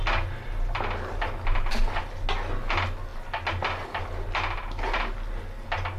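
Wooden spatula stirring a thick curry in a heavy black pot: irregular scrapes and light knocks against the pot, about one or two a second, with a louder one about one and a half seconds in. A low steady hum runs underneath.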